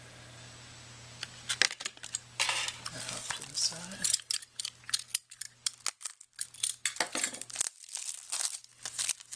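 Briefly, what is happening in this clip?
Clear plastic shrink-wrap being torn and peeled off a Blu-ray case.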